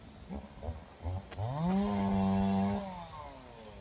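A red junglefowl cock crowing once, starting about one and a half seconds in: the call rises, holds steady for about a second, then falls away and fades.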